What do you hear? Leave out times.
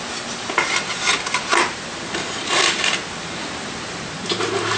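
Hands handling an antique mirror's wooden frame and glass pieces on a board: scattered light clicks and knocks.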